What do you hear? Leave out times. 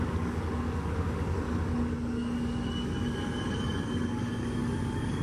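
NJ Transit GP40PH-2B diesel-electric locomotive running under power as it hauls its train, a loud, steady engine drone.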